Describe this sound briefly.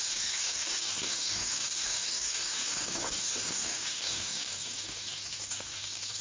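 Curry leaves, slit green chillies, mustard and cumin seeds sizzling in hot oil in a steel pan.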